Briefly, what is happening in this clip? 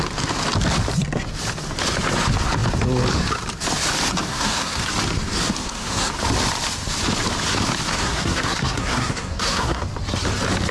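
Plastic bags and cardboard packaging rustling and crinkling continuously as hands rummage through a wheelie bin full of packaging waste.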